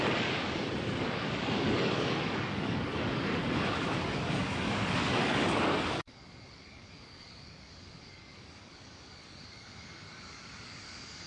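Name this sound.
jet airliner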